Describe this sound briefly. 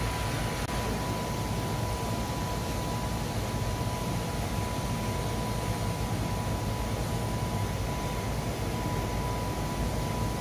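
Industrial front-loading washing machine running: a steady low machine hum under an even noise, with a thin steady high tone above it.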